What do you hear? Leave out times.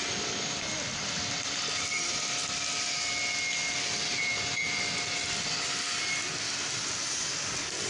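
Pebble-beach ambience: a steady wash of sea surf with a steady engine hum in the background, and scattered light clicks of feral pigeons pecking and stepping among the pebbles.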